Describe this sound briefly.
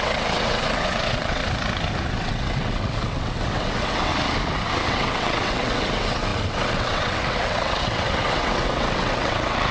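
Air ambulance helicopter with a shrouded tail rotor, flying overhead and descending to hover low for landing.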